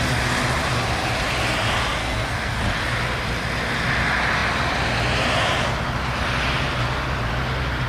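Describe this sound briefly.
New Holland tractor engine running under load, pulling a Bergmann manure spreader that is throwing out muck.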